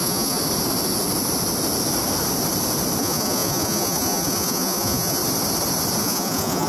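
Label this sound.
insects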